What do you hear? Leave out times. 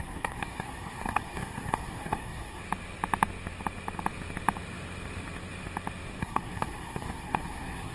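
Scooter engine running at a steady cruise, picked up by a GoPro on the bike.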